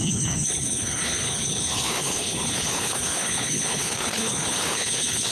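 Night insects, crickets among them, keeping up a steady high-pitched chorus, with a few soft knocks and rustles from walking through the vegetation.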